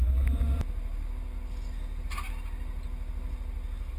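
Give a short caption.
A vehicle engine idling steadily.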